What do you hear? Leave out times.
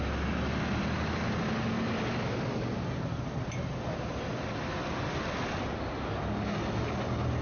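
Heavy MAN truck's diesel engine running low as the expedition motorhome built on it drives slowly past in city traffic.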